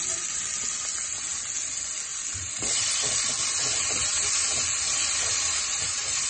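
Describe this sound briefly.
Slices of pork belly sizzling as they fry in a clay casserole pan, stirred with chopsticks.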